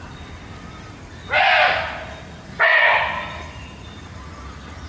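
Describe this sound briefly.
Indian muntjac (barking deer) giving three short, dog-like barks.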